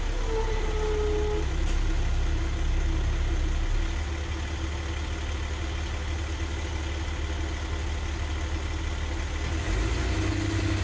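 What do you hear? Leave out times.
Dennis Trident double-decker bus heard from inside on the upper deck.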